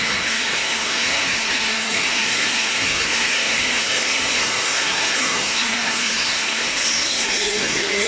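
Steady, even whirring of machinery running in a paper baling plant, with a faint hum under it; a second low steady tone joins in near the end.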